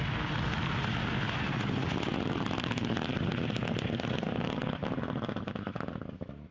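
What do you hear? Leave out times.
Rally cars driving a special stage one after another. Their engines rev high and drop in steps through gear changes, with stretches of loud rushing noise as the cars pass.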